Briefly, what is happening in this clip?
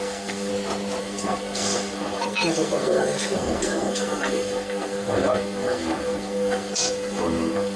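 Dishes and metal utensils clinking and clattering at a kitchen sink.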